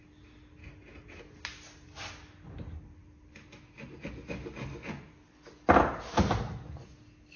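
A bevel-edge chisel pushed by hand, paring wood in soft scraping strokes. A little after five and a half seconds in come two loud wooden knocks.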